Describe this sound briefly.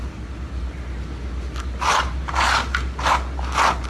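Hands sweeping gritty potting mix of coco coir and perlite across a plastic tray, a scraping crunch with each stroke.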